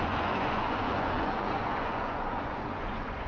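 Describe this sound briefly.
A car passing on a rain-soaked street.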